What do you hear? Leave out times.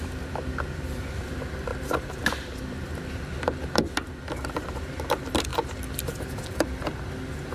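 Plastic interior trim and an overhead light assembly in a Toyota Camry being unclipped and handled: scattered clicks and taps over a steady hum.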